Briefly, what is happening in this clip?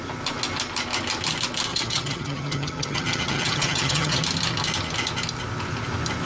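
Drill press running, its bit boring a deep, slightly-over-quarter-inch hole into a UHMW plastic block.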